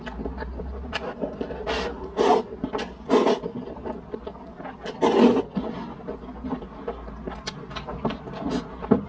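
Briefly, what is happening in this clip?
Instant cup noodles being slurped and chewed close to a clip-on microphone: a run of irregular wet slurps and mouth noises.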